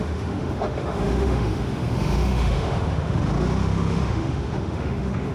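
A motor scooter's small engine passing close by at low speed, loudest from about one and a half to four seconds in, with passers-by talking.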